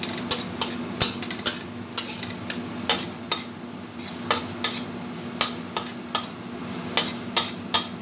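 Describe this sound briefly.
A metal spatula clanking and scraping against a stainless steel wok while stir-frying salted squid in chili paste.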